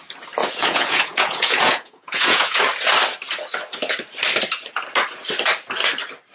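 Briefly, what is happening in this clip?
Brown kraft packing paper crinkling and rustling in irregular bursts as it is unwrapped by hand from a small packed object.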